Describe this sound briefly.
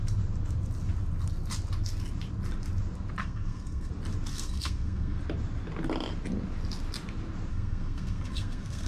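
Excess expanding spray foam being picked, peeled and broken off a foam-filled door-panel armrest by hand: irregular crisp crackles and snaps over a steady low hum.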